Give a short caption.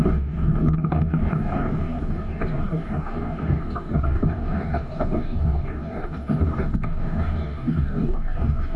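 Big-cubic-inch aluminum jet-boat engine running at low speed, a steady low engine note with water wash and some wind on the microphone.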